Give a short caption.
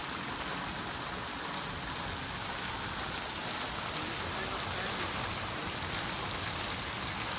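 Single-jet canal fountain: a steady rush of spray falling back and splashing onto the water surface, with a low rumble now and then.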